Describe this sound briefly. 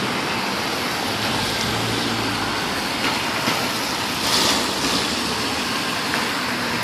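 City traffic noise: a steady wash of car engines and tyres on the street, with a few brief louder swells of passing vehicles.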